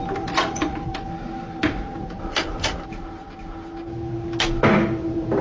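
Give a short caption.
A door being opened and footsteps going up bare wooden stairs: a series of sharp, irregular knocks and clunks.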